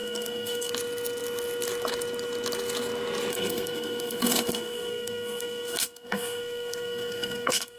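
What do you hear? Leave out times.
Light clicks and scratches of a hobby knife tracing around a stick-on lure eye on a piece of tape, over a steady faint hum. The sound breaks off suddenly a few times.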